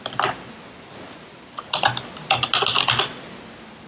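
Typing on a computer keyboard: a few keystrokes near the start, then a quick run of keystrokes in the second half as a short search word is typed.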